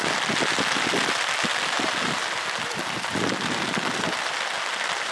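Rain falling, a steady dense hiss, with uneven low rumbling underneath.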